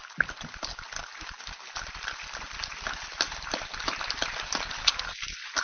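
Audience applauding: a dense patter of many hands clapping that swells gradually and stops suddenly near the end.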